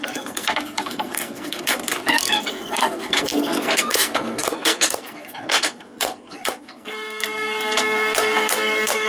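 Pneumatic nail gun firing into pine in quick, irregular sharp cracks, mixed with knocks of wood being fitted by hand. About six and a half seconds in, a steady pitched hum sets in.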